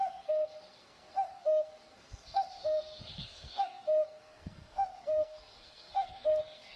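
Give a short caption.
Cuckoo calling: a low two-note hoot.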